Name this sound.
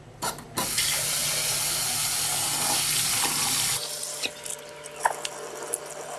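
sink water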